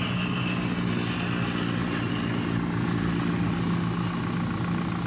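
A steady motor drone holding one low pitch, easing off slightly near the end.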